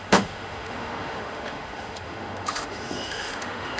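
One sharp snap about a third of a second in, then a few lighter clicks and taps over a steady low hum.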